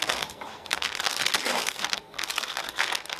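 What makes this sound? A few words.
plastic bag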